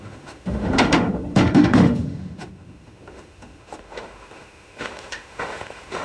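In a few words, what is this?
power drill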